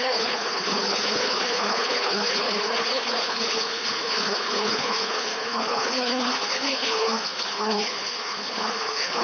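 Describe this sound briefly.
Honeybees buzzing in flight at the hive entrance: a continuous, many-voiced drone whose pitch wavers, swelling briefly several times as single bees fly close past.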